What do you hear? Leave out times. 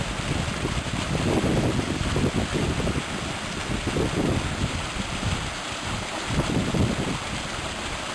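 Steady rush of a fast-flowing mountain river, with gusts of wind buffeting the microphone now and then.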